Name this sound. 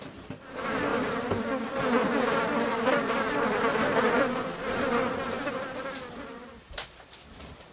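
fly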